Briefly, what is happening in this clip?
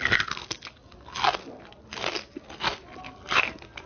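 Close-miked eating: crisp food bitten and chewed.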